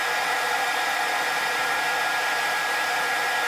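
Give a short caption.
A shop machine running steadily: an even motor whir and rush of air with a constant high whine, unchanging throughout.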